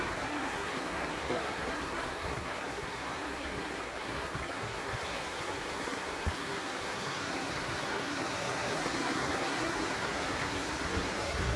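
Steady wash of small sea waves lapping against a rocky shore. A few low bumps of wind buffeting the microphone near the end.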